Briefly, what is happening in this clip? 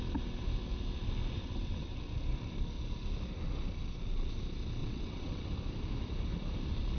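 Wind buffeting the microphone of a camera moving along a gravel track, mixed with the rumble of tyres rolling over the loose gravel.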